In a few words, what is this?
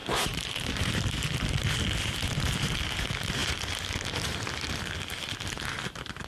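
fabric crinkling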